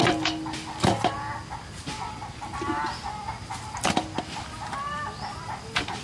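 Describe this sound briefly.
Chickens clucking in the background.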